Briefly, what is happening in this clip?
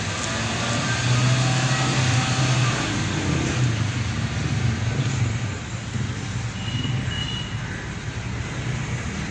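Steady low rumble of motor vehicles that swells and eases slowly.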